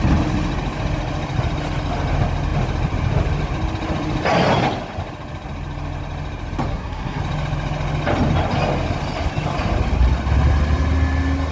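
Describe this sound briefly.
Side-loader garbage truck's diesel engine running as the truck pulls away from the kerbside bins. Several short, sharp air-brake hisses cut through it.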